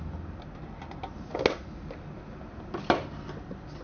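Handling noise from a metal watercolor tin being closed and art-supply boxes being moved in a drawer: two light knocks, about one and a half seconds in and about three seconds in, with a few faint ticks between.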